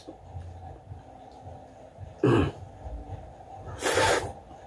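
Close-up eating noises from a balut egg: a light click at the start, a short throaty sound about halfway, then a loud half-second slurp from the egg held at the mouth, about four seconds in.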